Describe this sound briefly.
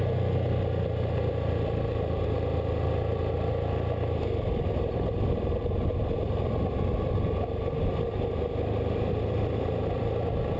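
Old motorcycle engine running steadily under way, heard close from the bike itself.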